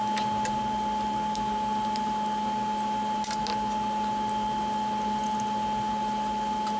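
Steady machine hum with a constant whine, unchanging throughout, over which come a scatter of light clicks of small metal parts being handled.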